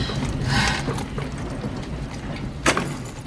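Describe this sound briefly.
A quick, even run of about five sharp clicks.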